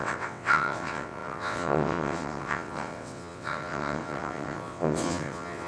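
Candlepin bowling hall ambience: background chatter from players and spectators, with several sharp knocks scattered through it.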